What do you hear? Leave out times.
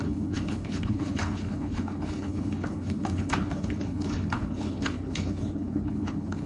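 Hand Phillips screwdriver driving the battery-pack screws into a Dyson V8's plastic housing: small irregular clicks and scrapes.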